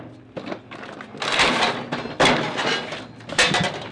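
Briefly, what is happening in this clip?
Heavy iron chain clanking and rattling with a wooden chest knocking on a wooden table.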